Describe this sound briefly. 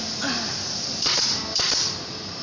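Pneumatic brad nailer firing brads into the edge of a wooden cabinet panel.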